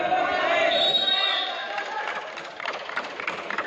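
Wrestling spectators shouting and cheering over one another. About halfway through the shouting gives way to a run of sharp, irregular claps.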